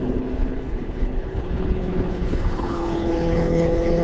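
Riding a Yamaha Xmax scooter at road speed: steady low wind and road rumble on the microphone with an engine drone, whose pitch rises gently and which grows louder from about three seconds in.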